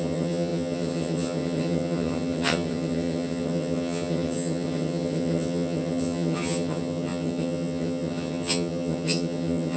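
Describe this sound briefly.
Light metallic clinks of tongs and tools against a steel post vise as a red-hot forging is set and clamped in it.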